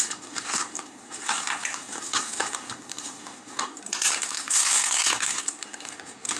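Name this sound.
plastic wrapper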